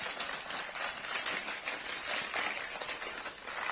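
Plastic candy wrapper crinkling and crackling irregularly as small hands squeeze and turn the packet.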